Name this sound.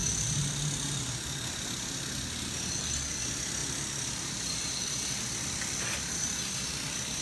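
boat motor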